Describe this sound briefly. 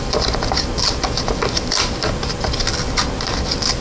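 Printed paper being torn by hand in short, irregular rips and crackles, with the rustle of the paper being handled between tears.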